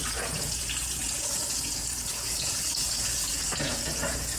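Salmon croquettes frying in hot oil in a pan: a steady sizzle.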